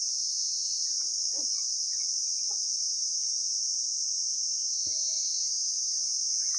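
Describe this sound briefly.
Steady, high-pitched drone of an insect chorus, unbroken and even in level.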